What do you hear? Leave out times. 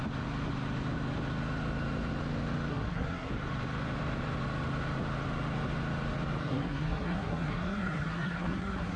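Motorcycle engine running steadily under way.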